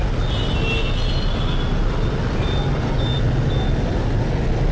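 Steady city traffic noise, with city buses running along a bus lane and motorbikes in the road, and a few faint short high squeals.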